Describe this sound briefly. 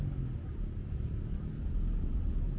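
Road traffic.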